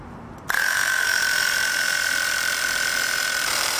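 Compressed air hissing at the air chuck where the compressor hose meets the Schrader valve on a pressurized ABS-pipe tank: a loud, steady hiss with a high whistle, starting suddenly about a second in and lasting about four seconds.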